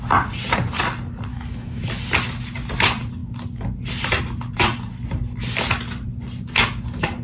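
Pages of a paperback book being opened and turned by hand: paper rustling, with several sharper flicks and taps.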